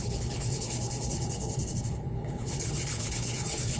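Felt-tip marker scribbling on a paper coffee filter in rapid back-and-forth strokes, with a short pause about halfway through.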